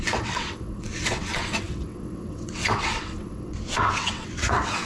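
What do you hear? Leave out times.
Chef's knife cutting a green bell pepper on a bamboo cutting board.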